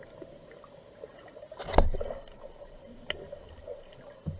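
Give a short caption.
Underwater sound at the surface picked up by a camera in a waterproof housing: water sloshing and gurgling over a steady hum.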